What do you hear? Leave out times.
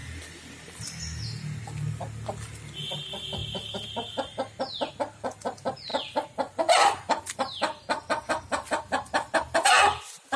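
A hen clucking.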